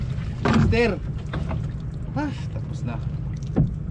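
A low steady rumble with a few short wordless vocal sounds, rising and falling in pitch, from a man working a gill net in a small outrigger boat, and one sharp knock near the end.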